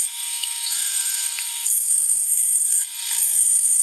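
Milling machine cutter taking a very light finishing pass across the face of a mini lathe tailstock: a steady high whine and hiss of the spindle and cut that rises and falls in loudness as the cut goes on.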